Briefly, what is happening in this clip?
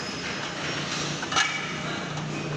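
Factory din from aluminium scaffolding frame assembly: a steady mechanical rumble with metal clinks and a knock.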